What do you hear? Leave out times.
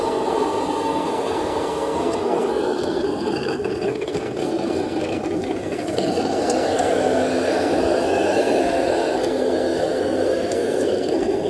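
Traxxas TRX-4 RC crawler's electric motor and geared drivetrain whirring under throttle.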